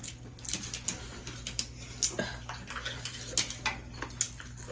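Mukbang eating sounds: irregular small clicks, smacks and knocks as food is eaten by hand from metal plates, over a low steady hum.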